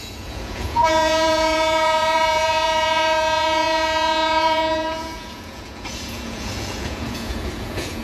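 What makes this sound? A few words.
train horn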